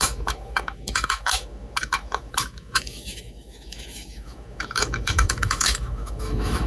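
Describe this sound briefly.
Small, sharp clicks and snaps, scattered irregularly, as a utility knife blade picks and breaks tiny support pieces out of the screw holes of a 3D-printed plastic case, with light scraping of the blade on the plastic.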